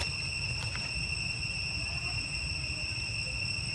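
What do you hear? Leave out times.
Steady, unbroken high-pitched insect drone, like crickets, over a low rumble, with a few faint scattered clicks and taps.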